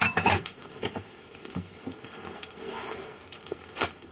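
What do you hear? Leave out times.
Freshly lit kindling crackling in a wood stove's firebox, with cast-iron hotplate rings clinking as they are set back onto the stove top.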